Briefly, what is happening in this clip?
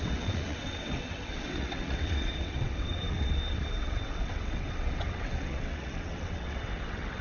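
Electric tram running on street track: a steady rumble with a thin high whine held through most of it.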